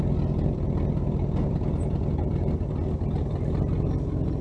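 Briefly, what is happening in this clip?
Engine of a 1967 Mercury pickup running steadily as the truck pulls forward, dragging a roped load of brush out of its box.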